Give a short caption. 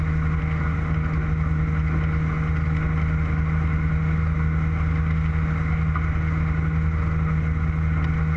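Motorboat engine running at a steady speed while the boat is under way, an even hum that holds one pitch with no revving.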